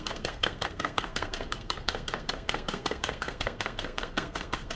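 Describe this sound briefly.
Chopsticks beating a raw egg in a bowl.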